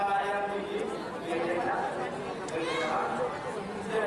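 Speech only: a man talking into a handheld microphone, with crowd chatter behind him.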